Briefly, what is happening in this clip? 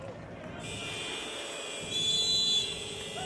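Indoor basketball arena ambience with crowd hubbub during a stoppage in play.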